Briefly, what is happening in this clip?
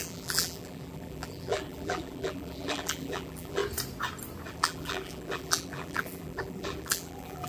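Close-miked chewing of mutton biryani eaten by hand.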